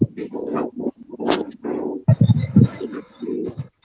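A pigeon cooing in several short low bouts with pauses between them, heard over a phone-call line.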